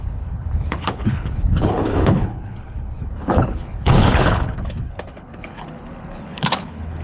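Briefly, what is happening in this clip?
Irregular knocks, thuds and clatter of things being handled and knocked against a metal dumpster.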